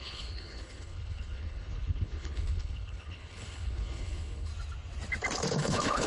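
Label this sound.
chicken wings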